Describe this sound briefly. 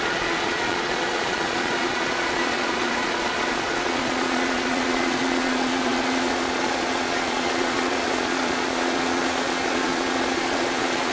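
Countertop blender motor running steadily, blending fruit, yogurt and crushed ice into a smoothie.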